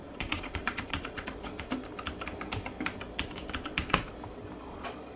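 Rapid typing on a computer keyboard: a quick run of keystrokes lasting about four seconds, ending with a slightly louder keypress.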